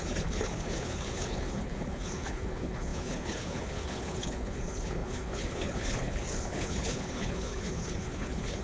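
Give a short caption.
Steady low rumble and hum aboard a small boat.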